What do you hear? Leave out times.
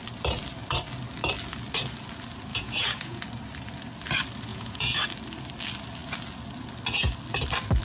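Fried rice stir-frying in a wide pan: a steady sizzle broken by irregular scrapes and knocks as a slotted spatula tosses the rice against the pan.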